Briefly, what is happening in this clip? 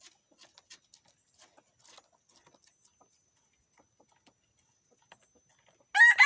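A rooster crowing.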